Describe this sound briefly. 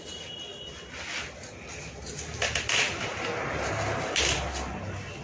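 Fresh leafy greens (saag) being cleaned by hand: about five crisp snaps as stems are broken off, with leaves rustling in between.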